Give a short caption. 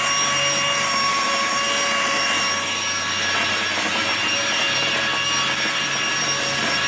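Kaltmann Titanium 40V brushless leaf vacuum running steadily, a high whine over rushing air, as it sucks up dry leaves from the grass.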